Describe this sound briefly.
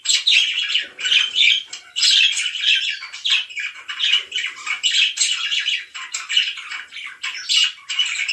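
Several budgerigars chirping and chattering continuously.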